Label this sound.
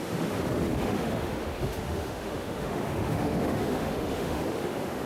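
ocean waves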